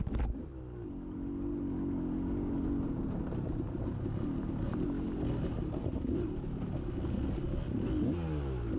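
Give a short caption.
Two-stroke dirt bike engine being ridden, revving up and falling back over and over as the throttle opens and closes.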